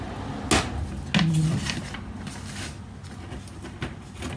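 Sharp clicks of hard plastic and metal parts of a STIHL pole pruner attachment being handled: two loud clicks about a second apart, then a brief rustle and a couple of faint taps near the end.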